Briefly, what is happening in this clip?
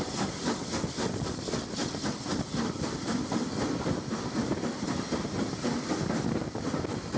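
Southern Railway S15 class 4-6-0 steam locomotive running at speed, heard close up from the engine itself: a steady rumble of wheels on the rails.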